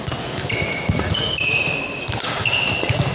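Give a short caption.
Sports shoes squeaking on a badminton court mat: about a dozen short high squeaks, mixed with scattered sharp taps and knocks.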